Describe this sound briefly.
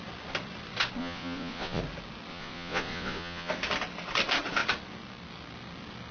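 A scattered series of sharp clicks and light knocks over the steady hum and hiss of a room recording.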